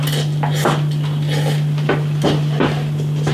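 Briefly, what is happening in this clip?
A person eating very spicy noodles: scattered sharp clicks and small wet smacks of chewing and utensils.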